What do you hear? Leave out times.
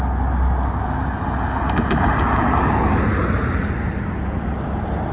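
Road traffic crossing a railroad grade crossing.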